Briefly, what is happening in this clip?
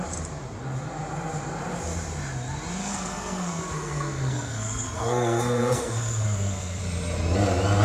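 Lancia Delta S4 Group B rally car's turbocharged and supercharged four-cylinder engine revving hard on approach.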